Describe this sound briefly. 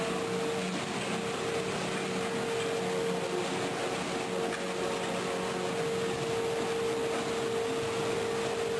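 Steady, loud drone of tunnel construction machinery: an even rush of noise under a constant mid-pitched hum that does not change.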